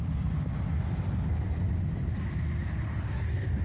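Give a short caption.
Engines of a police touring motorcycle and antique police cruisers running at walking pace as they pass close by. The result is a steady low rumble that swells and eases slightly as each vehicle goes by.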